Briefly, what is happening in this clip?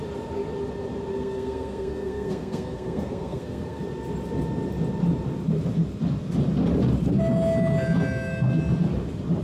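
Kawasaki C151 metro train running, heard from inside the car: steady wheel-on-rail rumble with the motor whine's tones slowly falling in pitch as the train slows.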